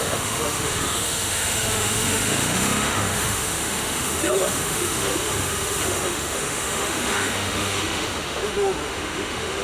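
Street traffic noise running steadily under indistinct chatter from a crowd of people.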